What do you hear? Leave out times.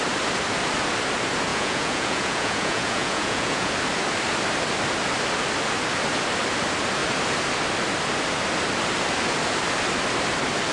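Crystal River water rushing and falling past the mill, a steady even rush of white water.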